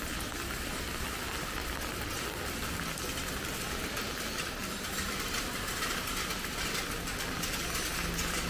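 Steady hiss of falling rain on a city street, with a low rumble of traffic underneath.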